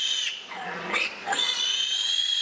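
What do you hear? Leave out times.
Piglet screaming while being castrated by hand: a string of long, shrill, high-pitched squeals, one after another with only brief breaks for breath.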